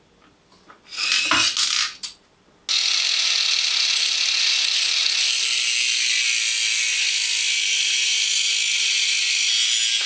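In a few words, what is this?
power drill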